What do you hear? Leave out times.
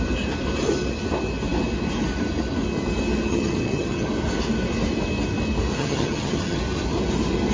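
Freight train cars rolling past on the rails: a steady rumble and clatter of steel wheels, with a thin high squeal on and off.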